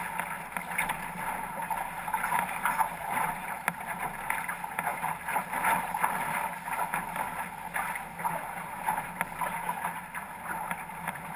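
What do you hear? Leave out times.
Steady rush and splash of water streaming along the hull of a 505 sailing dinghy moving fast under sail.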